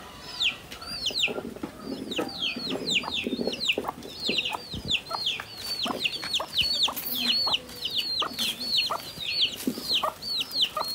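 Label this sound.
chick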